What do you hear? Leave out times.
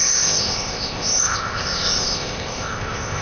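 Stock nature-sound track of many small songbirds chirping and twittering over a steady outdoor hiss.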